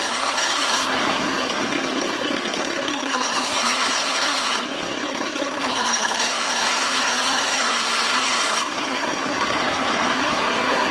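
Small outboard motor running steadily. Its sound changes every few seconds, with the upper part dropping briefly about five seconds in and easing again near nine seconds.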